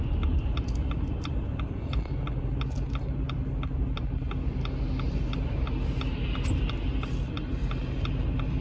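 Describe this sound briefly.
Car cabin noise while driving on snow- and slush-covered roads.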